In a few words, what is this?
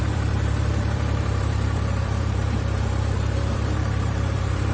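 tractor engine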